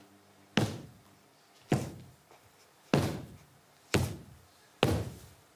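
Six heavy, slow stomping footsteps in high-heeled shoes on a hard stage floor, about a second apart, each with a short echo: big clumpy steps meant as a monster's tread.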